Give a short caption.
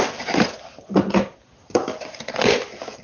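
Packaging being torn open by hand: a padded paper mailer ripped and plastic wrapping crinkled, in a long string of irregular sharp rips and crackles with short pauses between.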